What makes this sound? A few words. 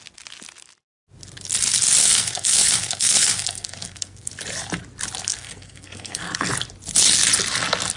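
slime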